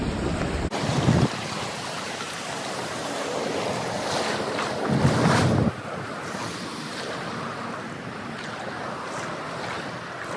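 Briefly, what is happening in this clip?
Small waves breaking and washing over a shallow shoreline, with wind buffeting the microphone.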